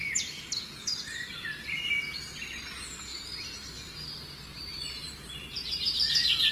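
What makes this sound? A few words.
birds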